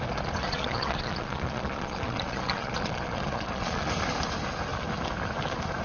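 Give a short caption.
Eggplant, green chillies and dried fish bubbling and sizzling in a wok over a wood fire, a steady hiss with a few small pops.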